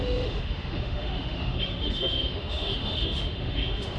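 Steady low rumble of background road traffic, with distant voices.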